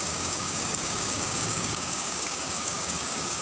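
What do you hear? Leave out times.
Heavy rain falling steadily on trees and grass: a dense, even hiss that holds at one level throughout.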